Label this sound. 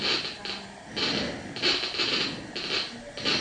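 metal detector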